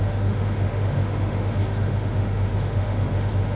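Steady low hum with an even rumble of background noise, unchanging throughout.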